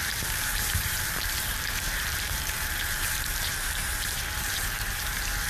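Egg frying in a pan: a steady sizzle of fat bubbling around the egg white, with scattered small pops and ticks, and a faint steady tone beneath.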